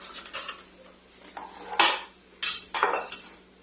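Handling sounds of cheese-bread dough being rolled and set on a metal baking tray: rustling of dough and hands with light metallic clinks. The sharpest, loudest clink comes about two and a half seconds in.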